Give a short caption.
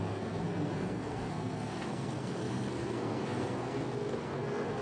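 Several dirt-track stock cars racing together around the oval, their engines running hard in a loud, steady drone.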